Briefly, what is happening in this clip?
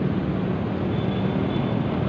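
Road noise from a moving vehicle: a steady engine note under heavy wind noise on the microphone.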